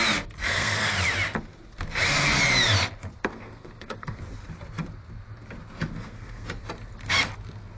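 Cordless drill driving bolts down tight: three runs of a second or so each, the motor's whine dropping as each run stops. Then quieter clicks from handling the tool and bolts, and one more short burst near the end.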